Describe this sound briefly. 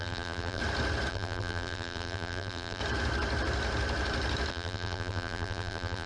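Electric sewing machine running steadily as it sews an appliqué stitch around a fabric shape, with a constant whine over the stitching.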